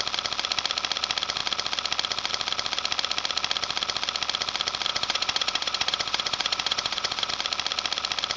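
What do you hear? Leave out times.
Film projector running: a steady, rapid mechanical clatter that does not change.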